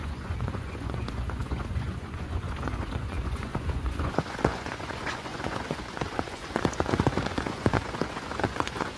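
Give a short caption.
Heavy rain falling and pattering steadily.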